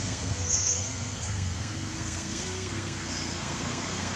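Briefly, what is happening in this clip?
A motor engine running steadily with a low hum, its pitch shifting up and down in small steps, and a few brief high chirps now and then.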